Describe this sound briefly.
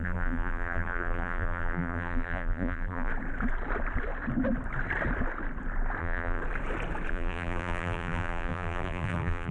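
Seawater sloshing and splashing around a surfboard moving through the water, heard from a camera mounted on the board at the water surface: a loud, steady wash of water noise.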